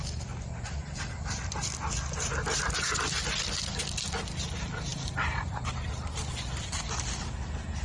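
A dog panting close to the microphone: quick, breathy breaths, loudest from about two to four seconds in.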